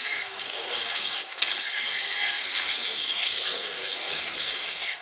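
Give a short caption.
Electric angle grinder with an abrasive disc grinding rust off a steel axe head.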